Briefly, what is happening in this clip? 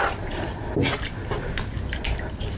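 Wooden spoon stirring dried chipped beef in milk in a nonstick skillet: irregular soft scrapes and taps against the pan, with the liquid sloshing.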